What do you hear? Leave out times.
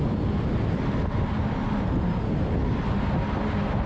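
Jet boat under way at speed: its engine running steadily, with water rushing from the jet wake and wind buffeting the microphone.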